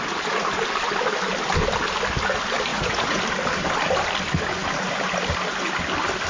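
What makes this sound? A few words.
water splashing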